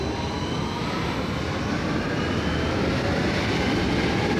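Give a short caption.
Berlin U-Bahn small-profile train accelerating.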